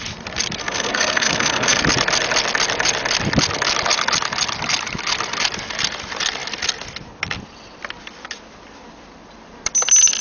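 Antique Bradbury hand-crank sewing machine running, its mechanism making a fast, even clatter for about seven seconds before stopping, followed by a few single clicks and a short burst of running with a high whine near the end.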